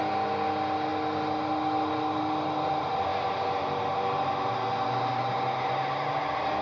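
Cassette playback of the band's album in a stretch with no drums or vocals: steady tape hiss and a constant hum-like tone, with a few held notes that fade out about two and a half seconds in.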